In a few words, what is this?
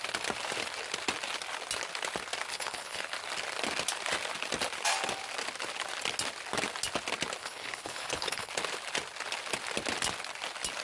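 camp stove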